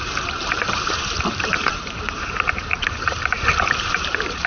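Small splashes and lapping of water in the swimming lanes: an irregular run of short splashy ticks over a steady hiss.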